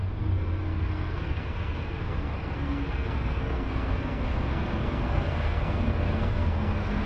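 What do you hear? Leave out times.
A train passing close by: a heavy low rumble with a whine that falls in pitch.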